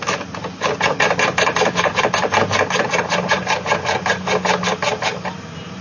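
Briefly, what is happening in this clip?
Ratcheting Torx bit driver clicking as a cowl bolt is turned out.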